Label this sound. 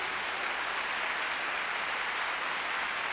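audience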